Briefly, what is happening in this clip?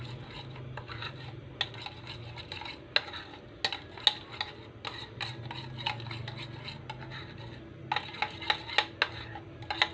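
A utensil stirring and tossing instant pancit canton noodles in their sauce, knocking and scraping against the dish in irregular clinks.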